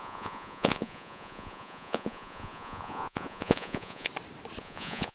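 A handful of sharp, irregular clicks and light knocks over a faint steady hum.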